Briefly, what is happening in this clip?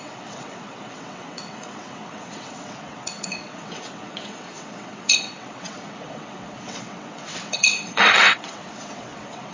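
Kitchen knife chopping thin egg-white omelette into strips on a plastic cutting board, a quick run of light taps.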